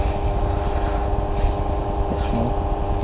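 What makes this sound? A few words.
rubbing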